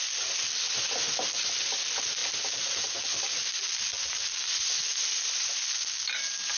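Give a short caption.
Beef burger patties sizzling steadily on a hot steel gas plancha griddle.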